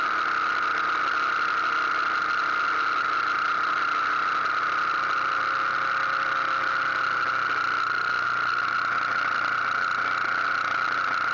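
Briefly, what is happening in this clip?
BMW R1200GS Adventure's boxer-twin motorcycle riding at a steady speed, heard from a camera mounted on the bike.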